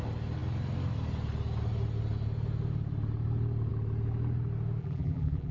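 BMW G80 M3's S58 3.0-litre twin-turbo inline-six, fitted with SSR race downpipes, idling steadily through the quad exhaust. Near the end it is revved once, the pitch sweeping up and back down.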